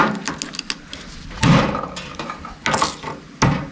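Knife and garlic cloves knocking on a bamboo cutting board: several light taps, a loud thunk about one and a half seconds in, and two more knocks near the end.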